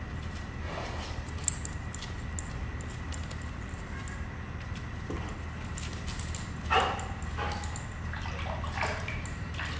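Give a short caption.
Dog splashing at the water of a swimming pool: scattered small splashes.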